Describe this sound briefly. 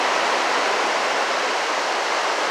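Ocean surf washing in on a sand beach: a steady, even hiss with no single wave break standing out.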